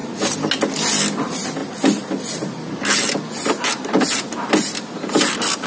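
Irregular scraping and clicking strokes, roughly one every half second, from hand work on a car door's power window mechanism as it is being unfastened for removal.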